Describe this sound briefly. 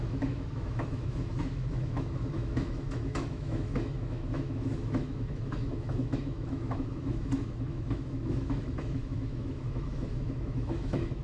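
Alaska Railroad passenger train rolling along the track, heard from on board at the rear: a steady low rumble with scattered sharp clicks from the wheels on the rails.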